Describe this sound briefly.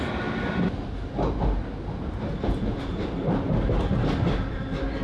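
Running noise inside a moving DART electric commuter train: a steady rumble with scattered clicks and knocks from the wheels on the track.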